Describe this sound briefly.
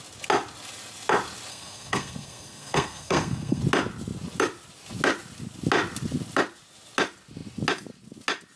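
Rusty antique adze swung repeatedly into the top of a weathered wooden beam, hewing it level.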